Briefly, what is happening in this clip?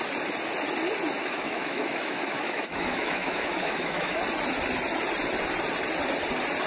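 Rocky mountain stream water running steadily over stones into a pool, a constant even rush with no breaks.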